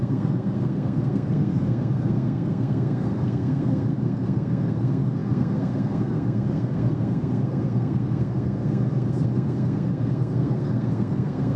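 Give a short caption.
Steady in-flight cabin noise inside an Airbus A300-600 widebody: the low drone of the engines and rushing air, with a faint steady hum, unchanging throughout.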